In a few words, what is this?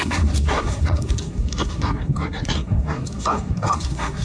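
dog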